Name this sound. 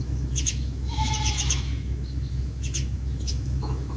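animal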